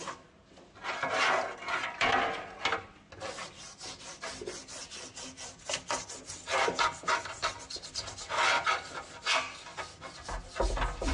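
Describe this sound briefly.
Brush scrubbing the greasy metal mesh of a range hood filter in quick, irregular strokes, with a few short pauses.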